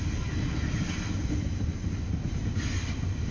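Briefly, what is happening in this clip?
Double-stack container cars rolling past at close range: a heavy steady rumble of steel wheels on rail with a high squeal of wheels rubbing against the rails on top, the squeal easing off briefly a few times.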